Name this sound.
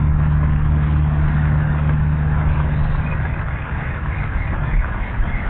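vehicle engine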